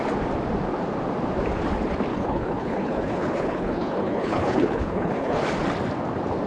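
Shallow river running fast over a stony riffle: a steady rush of water, with wind buffeting the microphone. A short tap sounds about four and a half seconds in.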